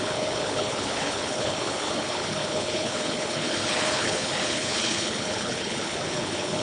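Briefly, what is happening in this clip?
Steady ventilation fan noise, an even rush of air with a faint steady hum under it, from an electric pizza oven in operation.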